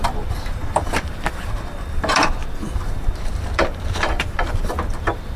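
Scattered clicks and knocks of the notching saw unit and its hoses being handled and fitted onto the harvester arm's mounting bracket, the loudest knock about two and a half seconds in, over a low steady rumble.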